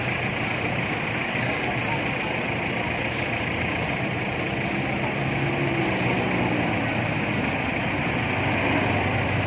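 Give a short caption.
Steady low engine-like rumble, like a vehicle idling nearby, with faint indistinct voices over it.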